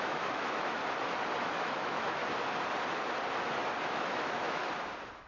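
River rapids rushing in whitewater over boulders, a steady loud rush that cuts off suddenly about four and a half seconds in.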